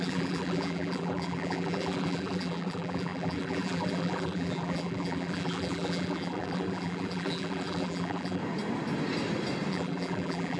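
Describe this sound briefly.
Covered hopper cars of a Union Pacific grain train rolling steadily past, wheels clicking over the rail joints. The crossing's two mechanical bells ring steadily behind the train noise.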